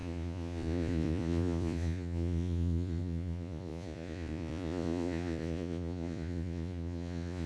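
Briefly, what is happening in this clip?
A Canadian Pacific freight train passes at speed.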